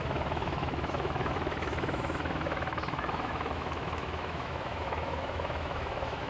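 de Havilland Canada DHC-3T Texas Turbines Super Otter's Garrett TPE331 turboprop and propeller running steadily as the aircraft flies low past, with a fast, even propeller beat.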